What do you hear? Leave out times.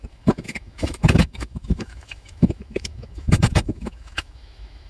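Hammer blows and metal-on-metal clinks as a wedge is knocked in to part a CO2 fire extinguisher's brass valve from its steel handle: scattered light taps.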